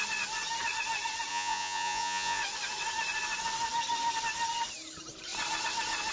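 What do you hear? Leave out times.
Electric angle grinder with a sanding disc running against a mahogany tabletop, a steady high whine with a grinding rasp.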